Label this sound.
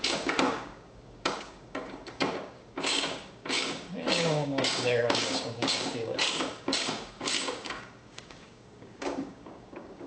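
ratchet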